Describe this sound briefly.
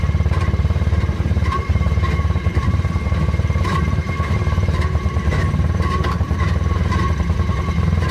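Southern Railway M9 speeder's engine running steadily as the motorcar travels along the track, with scattered clicks and knocks from the wheels and car.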